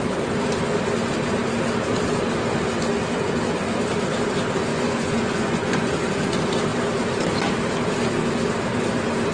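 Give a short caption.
Steady low mechanical hum throughout, with a few light clicks and knocks of a screwdriver and hard plastic toy-truck parts being handled.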